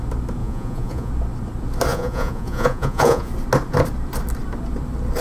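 Small knife cutting through tape on the product box while the packaging is handled: a series of short scratchy clicks and scrapes, starting about two seconds in, the loudest about a second later.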